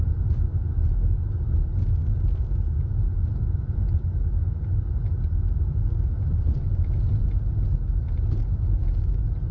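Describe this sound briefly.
Steady low rumble of a car driving at an even speed: road and engine noise with no revving or braking.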